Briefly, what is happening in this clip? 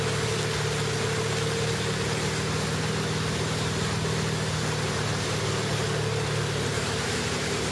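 Tow boat's engine running steadily at speed, with the rush of water from its wake.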